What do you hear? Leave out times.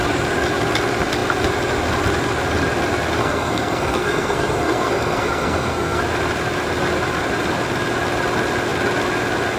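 Robot vacuum running: a steady whirring hum from its motor and brushes, with a few sharp clicks.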